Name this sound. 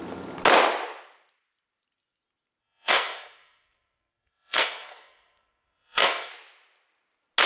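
pistol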